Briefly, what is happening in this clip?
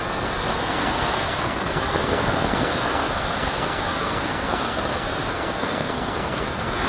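Airflow rushing over the onboard camera on the wing of a radio-controlled scale glider in flight: a steady, loud wind hiss, with a faint whistle that rises and falls a few times.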